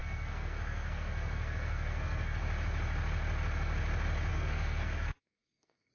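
Truck engine sound, running steadily with a deep hum and growing slowly louder, as the toy dump truck comes closer; it cuts off abruptly about four and a half seconds in, leaving near silence with faint scrapes near the end.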